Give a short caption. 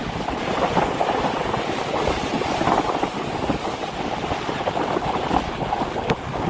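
Wind buffeting the phone's microphone in uneven gusts over the continuous rush of surf breaking on the shore.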